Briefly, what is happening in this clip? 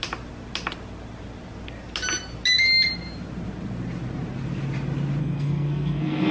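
An air fryer being loaded and started. A tray clatters as it goes in, and a quick run of button clicks sets the time.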